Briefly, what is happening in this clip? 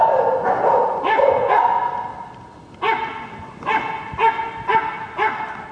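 Dogs barking repeatedly in quick bursts.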